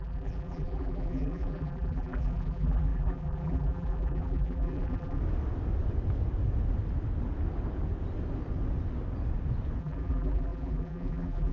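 Steady low rumble of wind buffeting the action camera's microphone and bicycle tyres rolling while riding, with a few faint high chirps near the start.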